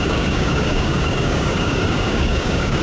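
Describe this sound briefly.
R179 subway car in motion, heard from inside the car.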